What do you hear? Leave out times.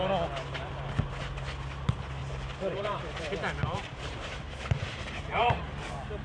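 Futnet ball being kicked back and forth and bouncing on a clay court, heard as irregular sharp knocks through the rally.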